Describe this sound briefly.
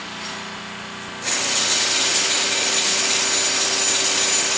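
Hydraulic PTO drive slowly turning a square baler's mechanism.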